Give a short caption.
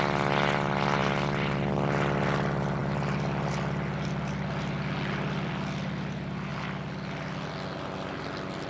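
Single-engine propeller aircraft: a trainer's engine fading as it flies past.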